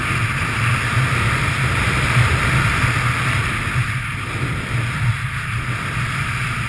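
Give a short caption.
Skis sliding and carving on groomed corduroy snow, a steady hiss, with wind rushing over the camera's microphone.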